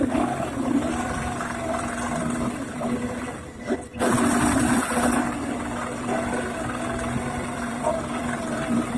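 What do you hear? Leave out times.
Millennium longarm quilting machine stitching as it is guided across the quilt: a steady hum.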